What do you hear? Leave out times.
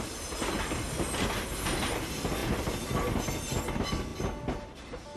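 A DD51 diesel-hydraulic locomotive and a DF200 diesel-electric locomotive running coupled past close by: engine rumble and wheels clattering over the rail joints.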